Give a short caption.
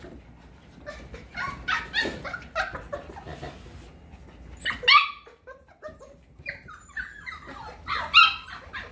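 Cockapoo puppies yipping and barking in clusters of short, high-pitched calls during rough play, on and off, with pauses between bouts. Scattered light clicks, like claws on a hardwood floor, run under the calls.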